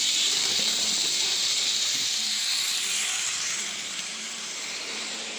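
HO-scale Tyco model locomotives, a Santa Fe F7 and a Burlington GP20, running together on the track: a steady high-pitched whirring hiss of their motors and wheels on the rails, which fades about three and a half seconds in as they pull away.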